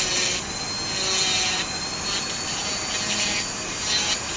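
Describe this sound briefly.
Foredom flex-shaft rotary carver spinning a carbide burr against wood, grinding and shaping a small carving.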